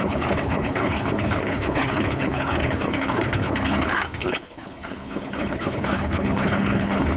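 Antique single-cylinder, hopper-cooled stationary gas engine idling with a fast, steady putt and mechanical clatter, a steady hum underneath.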